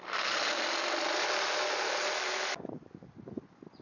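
Hand-held power tool cutting a freehand bevel into the end of a wooden fence post. It runs loud and steady for about two and a half seconds, then stops abruptly.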